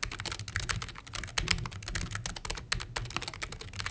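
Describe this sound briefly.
Fast typing on a Logitech G915 Lightspeed low-profile mechanical keyboard, a rapid stream of key clacks, in a sound test of its GL switches.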